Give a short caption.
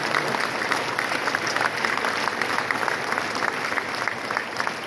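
Large crowd applauding.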